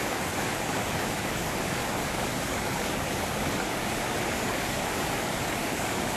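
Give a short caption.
Fast mountain stream rushing and churning over boulders: a steady, unbroken roar of white water.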